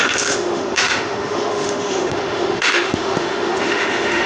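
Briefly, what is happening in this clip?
A cluster of marbles clatters as it is released.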